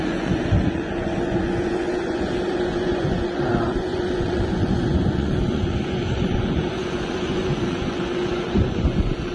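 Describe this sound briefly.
Diesel engines of a JCB 3DX backhoe loader and a tractor hauling a loaded earth trolley, running steadily with a constant drone.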